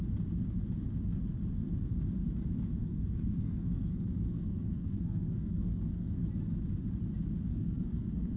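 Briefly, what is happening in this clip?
Cabin noise of a Boeing 737-800 on its takeoff roll: a steady, loud low rumble from its CFM56 turbofan engines at takeoff power and its wheels running on the runway.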